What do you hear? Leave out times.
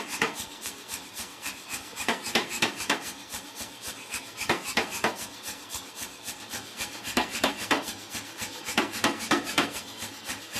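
Power hammer striking a hot steel bar with rapid, evenly spaced blows.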